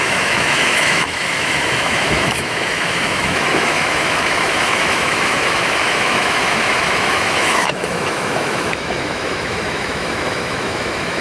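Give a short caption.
Enoki mushrooms sizzling and frying in a hot pan over a portable gas stove, a steady hiss, with a few scrapes and knocks of a metal spatula against the pan.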